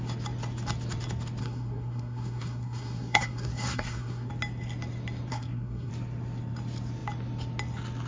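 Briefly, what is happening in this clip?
Slotted plastic spatula scraping and tapping against a ceramic pie dish while lifting out baked biscuit pinwheels, with scattered light clinks.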